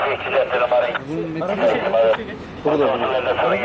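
Only speech: people talking at close range.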